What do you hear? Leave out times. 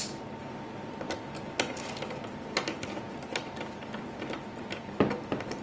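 Scattered small clicks and ticks of a hand screwdriver: its bit being changed and a small screw driven into the Mac mini's internal frame.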